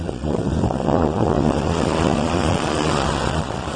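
Small sea waves breaking and washing foaming up the sand close by, with wind on the microphone.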